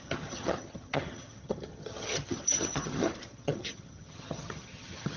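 Rubber-soled leather sneakers shuffling and stepping on a smooth concrete floor: irregular soft footfalls and scuffs, with a couple of short high squeaks of the soles, one right at the start and one about two and a half seconds in.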